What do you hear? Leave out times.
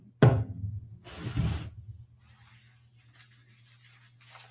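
A few sudden knocks and thumps.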